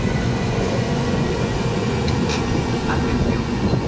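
E402B electric locomotive running slowly past at close range: a steady loud drone of its running equipment with several steady whining tones on top, and a few faint clicks about halfway through.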